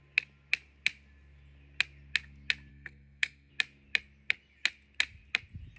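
A hand-held rock striking snare wire laid on another rock: sharp stone knocks about three a second in short runs, some sixteen in all, beating the doubled wire to break it. The tough wire holds out against the blows.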